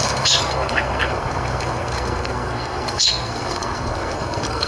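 Short, sharp bird calls over a steady background hiss: one about half a second in, a few faint ones just after it, and a louder one a little past the middle.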